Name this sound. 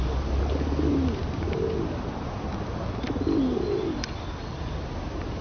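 pigeon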